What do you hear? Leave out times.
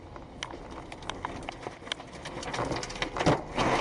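Rain and flying debris striking a car in a tornado.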